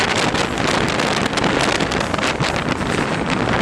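Heavy wind buffeting on the microphone held outside the coach of a fast-running Indian Railways express train, over the steady rumble of the coach's wheels on the rails.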